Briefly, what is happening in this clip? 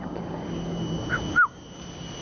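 Forest ambience.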